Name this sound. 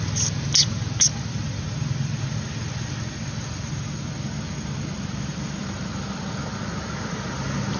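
engine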